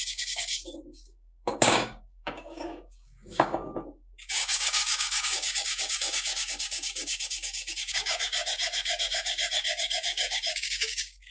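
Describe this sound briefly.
Sandpaper rubbed by hand over steel SKS rifle parts in quick back-and-forth strokes. It comes in three spells, with a few knocks and clicks in the pauses between them.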